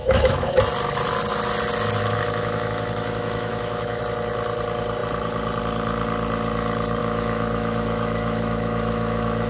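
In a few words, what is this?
vacuum pump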